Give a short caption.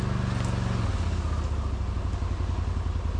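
CFMoto G3 1000's V-twin engine running under way, its engine speed dipping and climbing again several times as the throttle is eased off and reopened.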